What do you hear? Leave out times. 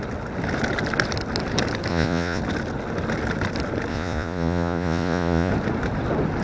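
Specialized Enduro mountain bike riding fast down a rough dirt trail: wind rushing over the microphone mixed with tyre rumble, with occasional sharp knocks as the bike hits bumps.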